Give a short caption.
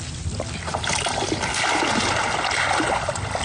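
Shallow water sloshing and splashing in irregular bursts as a person wades through weedy marsh water and sweeps a woven basket scoop through it.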